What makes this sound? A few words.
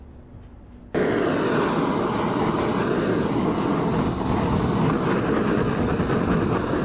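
blowtorch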